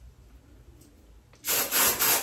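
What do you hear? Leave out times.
Aerosol lace tint spray hissing in short bursts onto a wig's lace.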